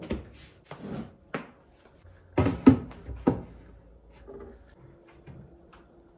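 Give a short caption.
Plastic food-storage containers handled: knocked and slid onto a cabinet shelf and nested into one another, a series of irregular clacks and knocks.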